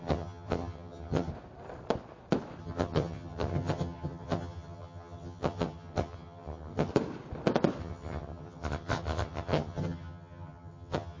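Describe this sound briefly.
Fireworks display: a rapid, dense run of shell bursts and crackling.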